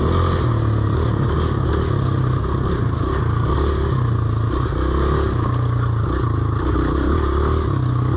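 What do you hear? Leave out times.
Dirt bike engine running continuously while riding a trail, its pitch rising and falling with the throttle, heard close up from an on-board camera.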